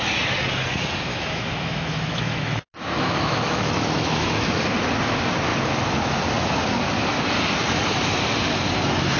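City street traffic: cars and motorcycles passing on a wet avenue, a steady rush of engines and tyres. The sound cuts out completely for a moment about two and a half seconds in, and it swells as a vehicle passes close near the end.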